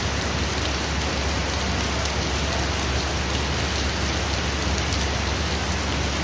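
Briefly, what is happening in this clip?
Heavy rain pouring onto paved ground and standing water, a steady dense hiss.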